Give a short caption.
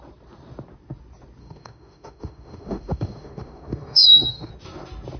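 A cockatoo gnawing a piece of wood with its beak, giving a run of irregular small clicks and cracks as it bites and splinters the wood.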